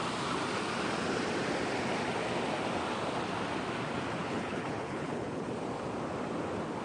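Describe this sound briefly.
Waterfall and its rocky stream rushing steadily.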